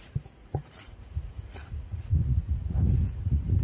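A horse sniffing and breathing right at the camera microphone, with muffled rubbing of its muzzle against it, building up from about halfway through. The first half is quiet apart from a few faint clicks.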